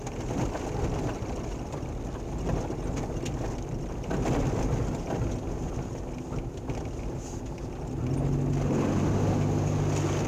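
Mitsubishi Pajero driving along a gravel track, heard from inside the cab: a steady rumble of tyres and suspension with the engine underneath. About eight and a half seconds in it splashes through a puddle, spraying muddy water over the windscreen, and the engine note comes up louder and steadier.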